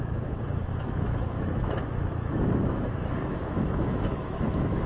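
Motor scooter riding along a road: steady engine and road noise mixed with low wind noise on the microphone.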